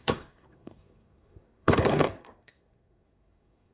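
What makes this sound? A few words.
hammer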